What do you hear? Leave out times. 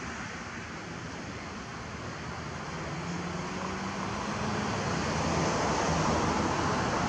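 Road traffic noise.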